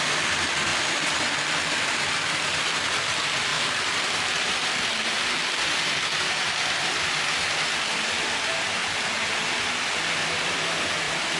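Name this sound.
model train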